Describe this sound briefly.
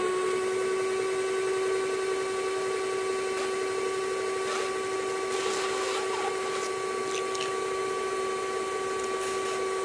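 RIDGID 14-gallon NXT wet/dry vac starting up.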